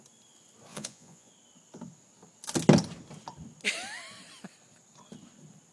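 A few scattered knocks and a loud clatter near the middle, then a brief creaking squeal, over a steady high drone of crickets.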